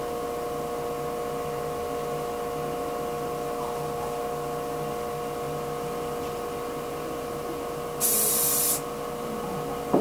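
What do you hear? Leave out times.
Wood lathe running steadily with a constant motor hum as it spins a pen blank on a mandrel.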